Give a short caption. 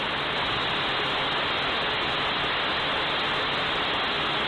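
HeliMax 230 Si quadcopter's motors and propellers heard from its own onboard camera: a loud, steady rushing noise with a faint hum that shifts slightly in pitch as the drone manoeuvres.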